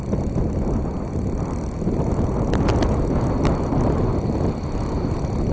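Wind buffeting the microphone: a rough, steady low rumble that rises and falls unevenly, with a few faint ticks around the middle.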